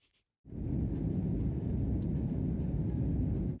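Loud, steady low rumbling noise with no voice in it, starting suddenly about half a second in and cutting off just before speech resumes.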